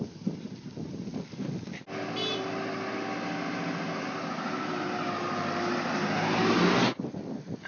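Small farm tractor's engine running with a steady drone that grows louder as it approaches; it starts and stops abruptly about two seconds in and near the end. Before and after it, wind and tyre noise from a bicycle ride.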